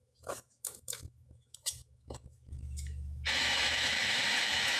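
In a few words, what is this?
car radio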